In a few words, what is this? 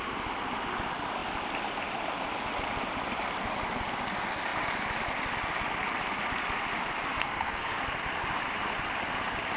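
water fountain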